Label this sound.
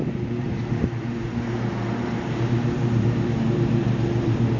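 locomotive engine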